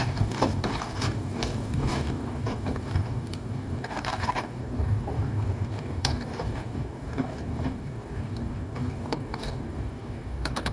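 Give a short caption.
Freshly fried potato crackers being lifted from hot oil and drained in a metal wire strainer: scattered crackles of oil and clicks and scrapes of the strainer.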